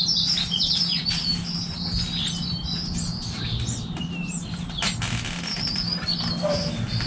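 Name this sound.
bird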